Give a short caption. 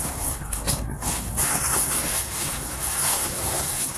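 Plastic mailer bag and bubble wrap crinkling and rustling as a small parcel is unwrapped by hand.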